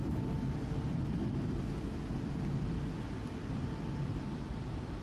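Inland cargo ship's engine droning as the vessel passes on the river, a steady low rumble that slowly fades.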